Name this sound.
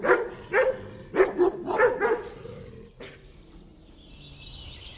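dog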